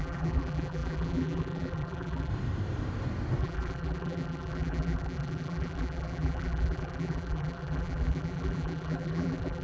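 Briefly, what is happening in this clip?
Steady low rumble of a moving passenger train heard from inside the carriage, with a few sharp clicks and knocks along the way.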